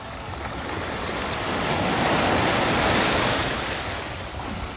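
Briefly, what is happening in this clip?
Small waves washing up on a sandy beach.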